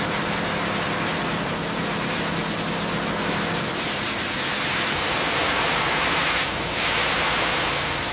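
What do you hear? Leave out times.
Sandblaster nozzle blasting abrasive grit against rusted metal.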